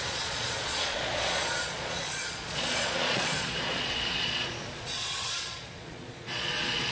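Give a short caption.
An electric grinder working on steel.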